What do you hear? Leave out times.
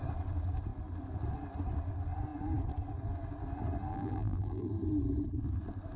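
Hardtail mountain bike riding over dirt singletrack, heard through a camera mounted on the bike itself: a steady, loud, rough rumble of the knobby tyre on the trail and of the frame shaking.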